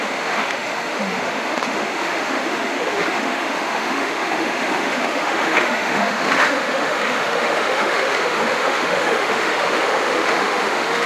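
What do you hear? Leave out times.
Shallow river water rushing and rippling over a stony bed, a steady sound throughout.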